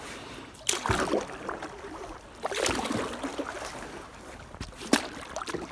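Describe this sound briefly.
Floating gill net being hauled up by hand along a small boat: irregular swishes and splashes of water, with a few sharp knocks.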